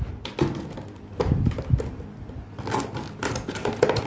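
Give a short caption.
Stiff clear plastic blister packaging crackling, crinkling and snapping with irregular sharp clicks as it is handled and pulled open by hand.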